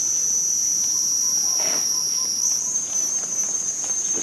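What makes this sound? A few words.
insects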